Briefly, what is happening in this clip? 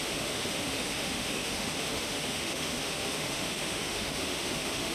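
Fountain water splashing and falling steadily, an even rushing hiss that does not change.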